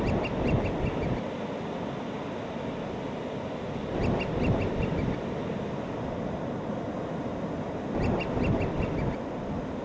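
Seabirds calling in short runs of quick, repeated notes, three runs about four seconds apart, over the steady wash of breaking surf.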